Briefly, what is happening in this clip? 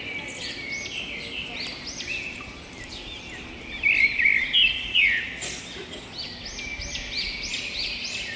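A flock of small birds perched on power lines, twittering and chirping without a break.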